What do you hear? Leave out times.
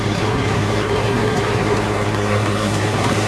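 1998 New Flyer D40LF transit bus with a Cummins ISC engine and Allison B400R transmission, running with a loud, steady engine note that holds the same pitch throughout.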